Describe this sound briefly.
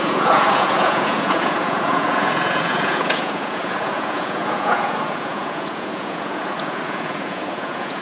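Outdoor background of indistinct voices over a steady hiss.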